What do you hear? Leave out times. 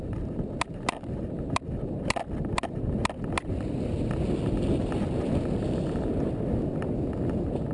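ATV driving over snow: a muffled, steady rumble of engine and tyres.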